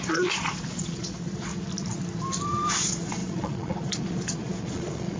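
Macaque giving a short high squeal about half a second in, followed near the middle by dry leaves rustling as an infant macaque scampers over them, with a few light clicks.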